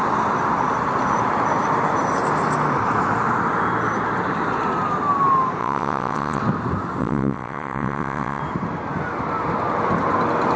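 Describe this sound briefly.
Narrow-body jet airliner engines.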